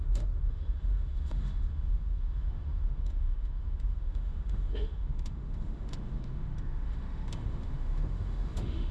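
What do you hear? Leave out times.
Car driving on city streets: a steady low rumble of engine and road noise, with scattered short clicks and rattles.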